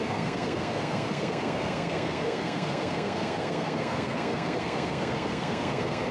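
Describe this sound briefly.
An electric freight train hauled by an EF210 locomotive passes close by with a long string of container wagons.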